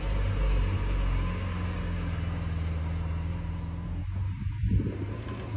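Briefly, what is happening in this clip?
Lamborghini Aventador SV's naturally aspirated V12 running at low revs, a steady deep drone, while the car is moved slowly onto a car-transporter trailer.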